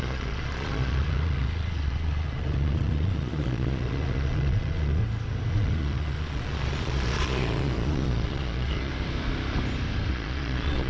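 Motorcycle engine running steadily at cruising speed, heard from the rider's seat under a steady rush of road and wind noise. A brief louder hiss about two-thirds of the way through.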